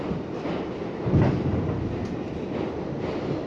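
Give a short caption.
Subway train running, heard from inside the car: a steady rumble of wheels on the track, broken by a few heavy low thumps.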